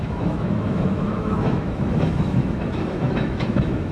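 Izuhakone Railway ED3-3 electric locomotive rolling slowly over the station pointwork: a steady low rumble, with the wheels clicking over rail joints and switches. A quick run of sharp clicks comes near the end.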